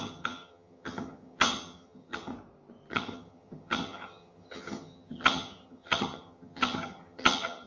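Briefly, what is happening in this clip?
Kitchen knife chopping green beans finely on a wooden chopping board.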